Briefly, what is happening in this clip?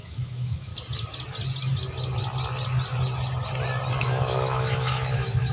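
Bird chirping over woodland ambience.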